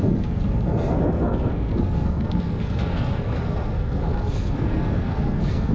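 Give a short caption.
Wind buffeting the microphone of a camera on a moving bicycle: a steady rush, with the rolling noise of the bike's tyres underneath.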